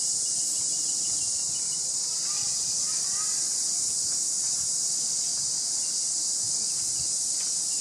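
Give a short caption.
Steady, high-pitched insect chorus that runs on without a break, with a few faint low thumps now and then.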